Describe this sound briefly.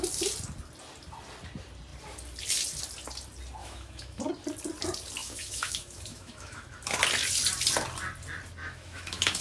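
Water thrown from a plastic bowl splashing over piglets and the concrete floor of a pen, in several separate splashes.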